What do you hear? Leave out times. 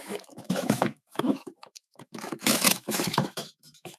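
Packing tape on a cardboard box being slit with a utility knife and torn open, with the cardboard scraping and crinkling.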